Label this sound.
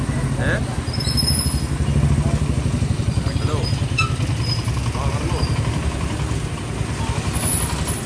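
truck engine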